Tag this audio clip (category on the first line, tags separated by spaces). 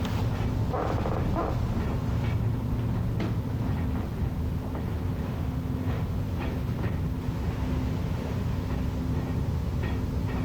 Soundscapes > Indoors
field-recording noise